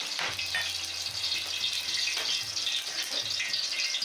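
Olive oil heating in an iron wok over a gas burner, hissing and crackling steadily as it gets hot, with the burner's rush underneath.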